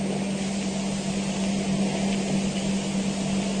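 Steady low electrical hum with a faint even hiss behind it.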